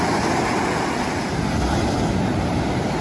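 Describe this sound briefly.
Ocean surf washing onto a sandy beach, with wind on the microphone.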